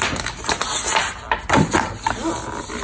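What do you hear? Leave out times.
A stiff picture-book page being turned and smoothed flat by hand.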